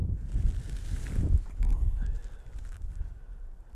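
Wind buffeting an outdoor camera's microphone: an uneven low rumble, with a hiss of gusting noise from about half a second to one and a half seconds in.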